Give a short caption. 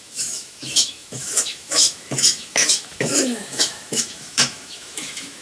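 A utensil clicks and knocks against metal cookware.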